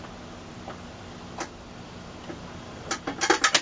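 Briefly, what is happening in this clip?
Quick clicks and clattering from a stiff sheathed electrical cable and hand tools being handled at a breaker panel. It comes in two bursts, with a quieter stretch between them broken by a single click.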